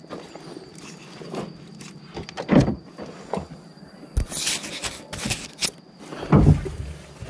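Gear being handled in the dark: scattered clicks and rustling, with two louder thumps about two and a half and six and a half seconds in.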